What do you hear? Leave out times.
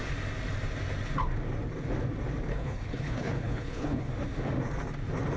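Steady rush of airflow over a glider's canopy on final approach.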